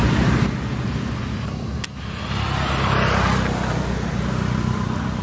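Passing road traffic: a vehicle's engine rumble fades away, then another swells and passes about two and a half to three and a half seconds in, with a single sharp click about one and a half seconds in.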